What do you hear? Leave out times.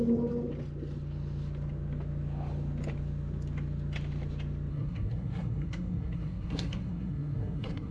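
High-pressure drain jetter running at a steady hum while its hose and reverse nozzle are fed down a sewer gully to blast out a fat build-up.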